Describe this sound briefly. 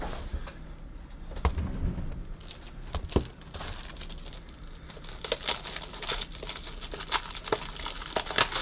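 Plastic wrapping crinkling and tearing as it is handled, with scattered clicks and knocks of small items on a desk.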